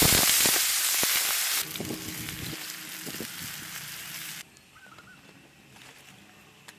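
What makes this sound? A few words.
sizzling water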